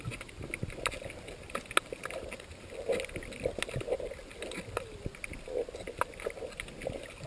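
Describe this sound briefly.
Muffled underwater sound from a camera held below the surface.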